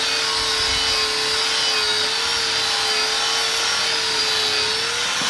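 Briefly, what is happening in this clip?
An angle grinder with a sanding disc and a bench-grinder wire brush both running against the lip of an aluminium scooter wheel rim, smoothing the bead seat that tyre sealant has corroded so the new tyre will not leak air. A steady motor whine over a grinding hiss, wavering up in pitch a few times.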